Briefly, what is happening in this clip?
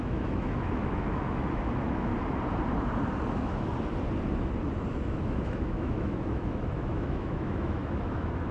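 Busy city street ambience.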